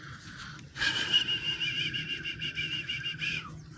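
A high, warbling whistle held for about two and a half seconds, starting about half a second in and ending with a short downward slide.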